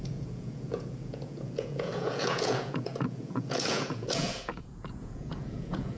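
WE Glock 34 G-Force airsoft gas blowback pistol being reassembled by hand: the slide and frame clack, rattle and slide together, with a string of sharp clicks, the loudest two about three and a half seconds in.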